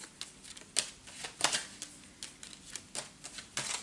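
Tarot deck being shuffled by hand: a run of quick, irregular soft clicks and taps of card edges, with a few louder snaps.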